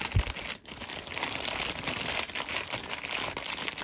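Clear plastic packaging bag crinkling and rustling as hands pull and work it open, a dense run of small crackles with a brief pause just under a second in.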